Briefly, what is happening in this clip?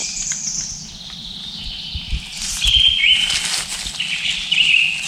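Woodland birds singing: repeated short whistled phrases whose notes slide downward, with some higher notes between them. Soft low thumps sound underneath.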